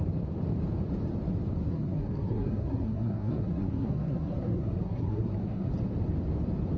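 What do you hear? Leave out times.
Airbus A320 cabin noise at a window seat over the wing, jet engines at high thrust for the takeoff roll: a loud, steady low rumble of engines and runway that holds level throughout.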